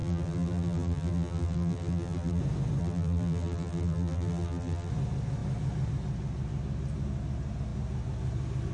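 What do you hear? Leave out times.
1986 Chevrolet El Camino SS engine idling steadily at the tailpipe, with a low exhaust rumble, while it warms up on cold idle before kicking down.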